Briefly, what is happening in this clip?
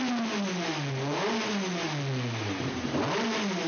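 BMW M12 Formula 2 inline four-cylinder racing engine in a BMW 2002 Group 5 car on a chassis dyno, running at high revs with the pitch wavering slightly up and down.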